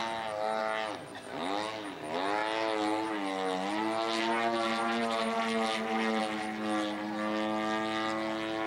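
Desert Aircraft DA-120 twin-cylinder two-stroke gas engine and propeller of a giant-scale radio-control Extra 300 aerobatic plane in flight. Its note swoops up and down several times in the first half, then holds a steady pitch for the rest.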